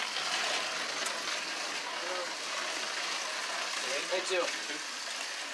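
Slot car running on the track: a steady whirring hiss, with faint voices in the background.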